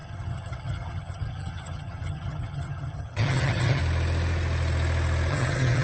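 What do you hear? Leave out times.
DongFeng 244 mini tractor's diesel engine running steadily with a deep, even hum.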